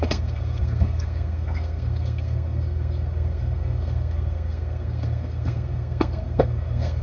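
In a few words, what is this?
background hum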